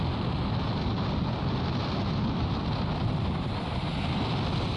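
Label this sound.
wind and surf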